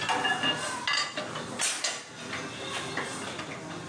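Iron weight plates and a steel barbell clinking and clanking on a squat rack as they are handled: several sharp metallic clinks with a brief ring, the loudest about two seconds in.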